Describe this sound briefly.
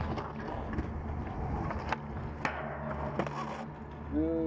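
Skateboard wheels rolling on concrete.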